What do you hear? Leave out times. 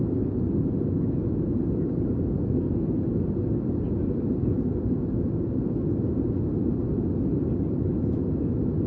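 Steady low cabin noise of a jet airliner in cruise flight, the hum of engines and airflow heard from a window seat.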